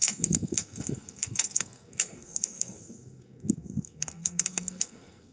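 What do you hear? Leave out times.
Split firewood burning in an open hearth, crackling with irregular sharp pops and snaps, some in dense clusters and some single.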